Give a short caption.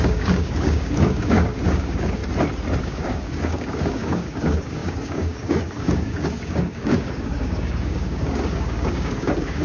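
Jaw crusher running and breaking rock.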